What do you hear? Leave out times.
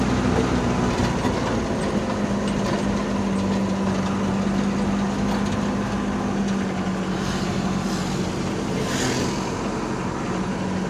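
Steady engine drone of vehicles driving along a road.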